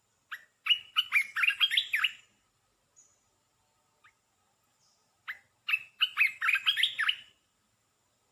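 Olive-winged bulbul singing two short phrases of quick whistled notes, one just after the start and one past the middle.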